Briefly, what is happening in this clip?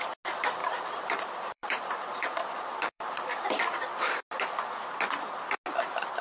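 Table-tennis ball ticking sharply on the table, a few quick clicks at a time, over a steady hiss.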